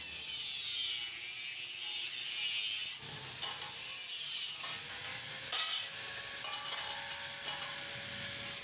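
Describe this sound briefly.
Electric angle grinder with a cutting disc slicing through square hollow steel tube, cut after cut. Its motor whine runs steadily under the grinding noise and glides back up in pitch several times as cuts finish.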